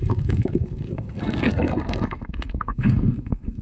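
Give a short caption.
Underwater noise picked up by a camera beneath the surface: water rushing and gurgling around it as the diver moves.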